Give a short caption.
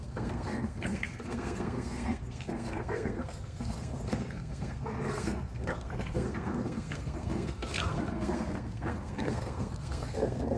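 French bulldog puppies play-wrestling, grunting and growling at one another, with paws scuffling on the puppy pads.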